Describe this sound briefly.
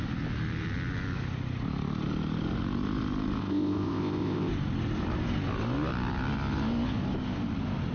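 KTM 350 SX-F single-cylinder four-stroke motocross bike engine, heard from on the bike, revving up and falling back again and again as the rider accelerates and shifts through the turns.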